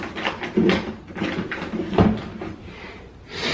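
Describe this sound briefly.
Irregular clicks, knocks and light clatter of toiletries and containers being set into clear plastic organizer drawers under a bathroom sink.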